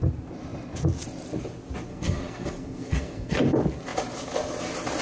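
Scattered soft knocks and thumps of things being handled in a kitchen, with a louder cluster of knocks about three seconds in.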